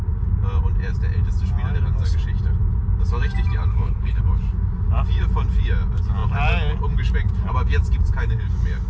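Steady low rumble of road and engine noise inside a moving car's cabin, with men talking and murmuring over it.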